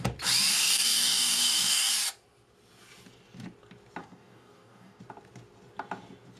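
Cordless drill-driver backing a screw out of a wall-mounted shelf bracket: a couple of short clicks, then the motor runs steadily with a whine for about two seconds and stops abruptly. Faint clicks and handling sounds follow as the bracket is taken off.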